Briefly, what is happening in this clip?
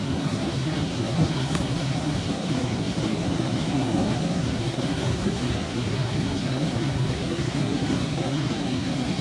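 Water rushing steadily down a concrete spillway channel at a lake-outlet flood-control dyke.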